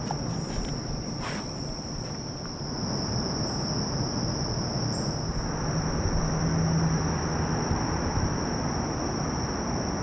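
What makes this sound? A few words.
insects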